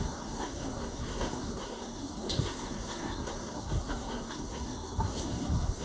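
Soft chewing of a mouthful of Korean black bean noodles (jjajangmyeon), with a few faint clicks, over a steady low background hum.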